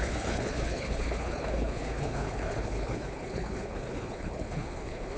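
Inside a moving vehicle on a wet road in the rain: a low, steady engine rumble under a continuous hiss of tyres on wet tarmac and falling rain.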